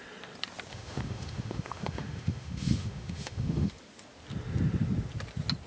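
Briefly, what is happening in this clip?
Footsteps on dry, rocky ground and brush scraping against clothing, with scattered clicks and knocks of gear being handled.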